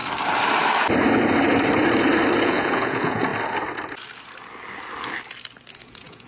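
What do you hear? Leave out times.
Hundreds of glass marbles rolling together down a perforated board ramp and pouring into a water-filled clear tank.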